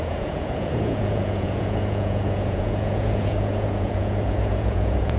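A steady low engine hum, like a vehicle idling, with its pitch lifting briefly near the end.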